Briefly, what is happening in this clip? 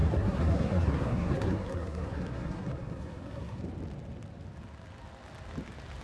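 Grenoble Alstom TFS tram passing close by: a steady rumble from the wheels on the rails, with a steady whine from its traction equipment.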